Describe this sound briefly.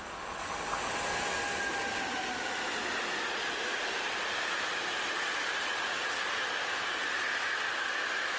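Siemens Class 189 electric locomotive hauling an intermodal freight train past at speed.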